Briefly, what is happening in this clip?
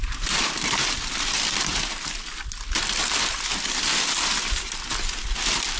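Irregular rustling and crackling, with many small snaps and clicks at an uneven pace.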